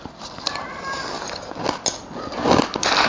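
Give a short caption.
Crushed ice crunched between the teeth.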